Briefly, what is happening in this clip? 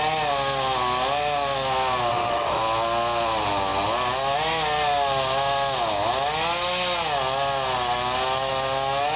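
Chainsaw cutting wood, its engine pitch repeatedly sagging and recovering as the chain bites.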